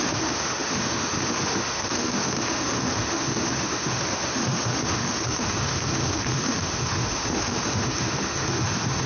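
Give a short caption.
Steady rain falling, with the patter of individual drops.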